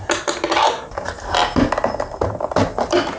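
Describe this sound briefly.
Screwdriver working the screws out of a plastic e-bike battery case and the case being handled and opened.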